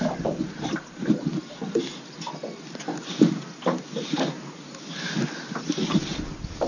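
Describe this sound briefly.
Irregular knocks, rustles and clicks from a baitcasting rod and reel being handled and wound while a hooked bass is fought in.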